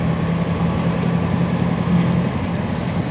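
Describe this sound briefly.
Cabin sound of a 2011 NABI 40-SFW transit bus under way: its rear-mounted Cummins ISL9 inline-six diesel running steadily, with road and body noise.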